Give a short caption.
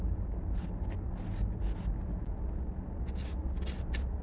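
Gloved hand pressing and rubbing gravel into wet cement around steel rods: a dozen or so short gritty scrapes and clicks, spread irregularly, over a steady low rumble.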